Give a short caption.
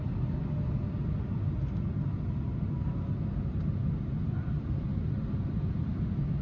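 Cabin noise inside an Embraer 175 jet airliner in flight: a steady low rumble of airflow and its GE CF34 turbofan engines, with a faint engine whine that wavers slightly in pitch.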